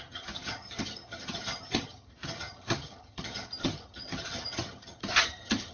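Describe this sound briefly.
Boxing gloves striking a hanging punching bag in quick flurries of punches, with short pauses.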